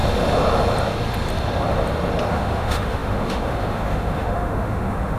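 Small electric motor of a radio-controlled LEGO Technic motorcycle whirring as it runs over asphalt, fading as it gets farther away, over a steady low outdoor rumble. A few light clicks come through in the middle.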